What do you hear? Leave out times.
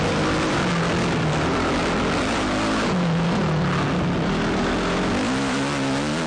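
Motocross bike engine heard from on the bike, revving hard and easing off again and again as it runs round the track.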